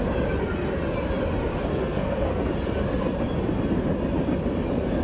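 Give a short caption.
Freight cars of a CSX mixed freight passing close at speed: a steady, loud noise of steel wheels running on the rails.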